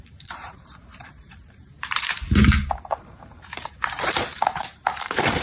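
Clear plastic wrapping crinkling and tearing as it is pulled off a wrapped notebook by hand, starting about two seconds in, with a dull thump of handling near the start of it.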